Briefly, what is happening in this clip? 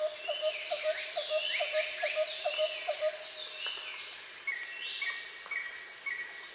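Forest soundscape of several birds calling over a steady high insect drone.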